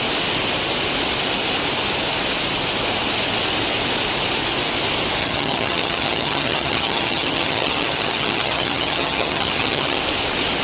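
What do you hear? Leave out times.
Floodwater rushing across and over the edge of a flooded road: a steady, continuous rush of moving water.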